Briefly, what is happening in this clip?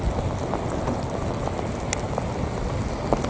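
Rain falling steadily, with many scattered drops ticking sharply close to the microphone.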